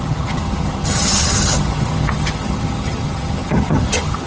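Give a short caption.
Hand-pump pressure sprayer misting water onto potting soil in plastic cups, in five separate sprays.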